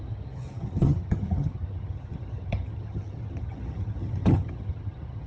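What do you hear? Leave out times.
Cardboard shipping box rustling and scraping while a plastic storage bin is pulled out and handled, with scattered knocks and thuds of the bin against the box and floor.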